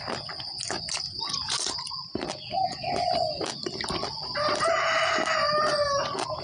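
A rooster crowing: one long call about four seconds in, lasting about a second and a half.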